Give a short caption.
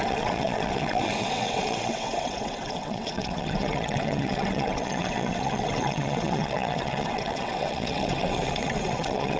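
Muffled underwater rushing and bubbling heard through a dive camera's housing.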